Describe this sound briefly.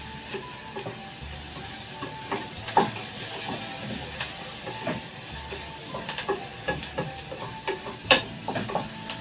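Wooden spoon stirring chopped onions frying in a metal pan: a low steady sizzle with irregular knocks and scrapes of the spoon against the pan.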